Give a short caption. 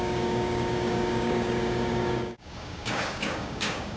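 Construction machinery engines running with a steady hum, the pitch changing abruptly a few times.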